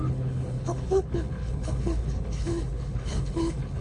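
Inside a car driving on a wet, slushy road: a steady low rumble of engine and tyres, with scattered faint clicks.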